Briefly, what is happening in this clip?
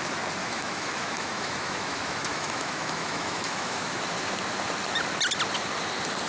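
Steady rain falling, an even hiss.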